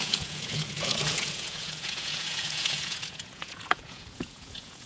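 Dry rice being poured from a bowl into a large aluminium pot of boiling stock, a steady rustling hiss of grains pattering into the water. About four seconds in the pouring stops and two sharp clinks follow.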